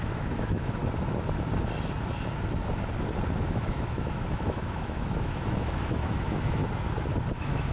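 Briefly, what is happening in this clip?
Wind buffeting the microphone over the steady running of a motorcycle engine and tyre noise, heard from the moving motorcycle itself.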